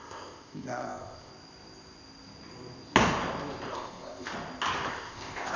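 Table tennis rally: the ball clicks sharply off paddles and table. A loud sharp hit comes a little after halfway, followed by a quick run of further clicks, with voices in the background.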